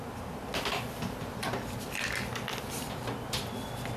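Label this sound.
pill bottle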